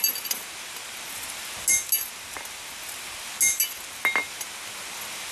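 Hand hammer striking a flat chisel held on a steel horseshoe on the anvil, a handful of sharp metallic clinks at uneven intervals, cutting mane lines into the horse head. One blow just past the middle leaves a short ring.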